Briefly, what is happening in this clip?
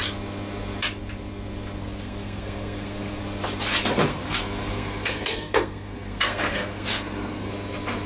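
Electric arc welding on steel rod.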